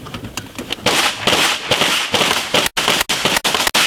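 Rapid handgun fire from several shooters at once, a dense string of overlapping shots, some fired from inside a car's cabin.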